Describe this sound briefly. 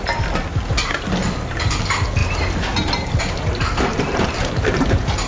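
Kitchen work sounds: irregular clinks, taps and scrapes of utensils against metal bowls, pans and dishes, over a steady low hum.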